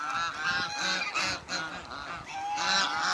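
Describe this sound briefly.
A flock of African geese honking.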